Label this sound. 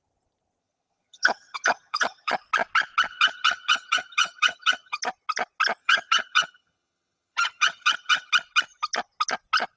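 eagle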